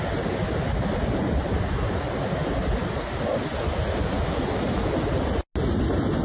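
Ocean surf breaking on a beach, with wind buffeting the microphone. The sound drops out for a split second about five and a half seconds in, then returns slightly louder.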